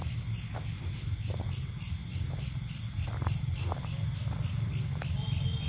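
Insects chirping in a steady, evenly pulsing high-pitched chorus, with a low rumble underneath and a few light clicks.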